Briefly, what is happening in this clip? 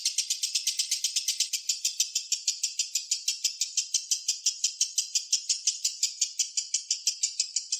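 Fischer's lovebird in long 'konslet' ngekek: a loud, unbroken chatter of rapid, high, sharp 'kek' notes, kept up without pause.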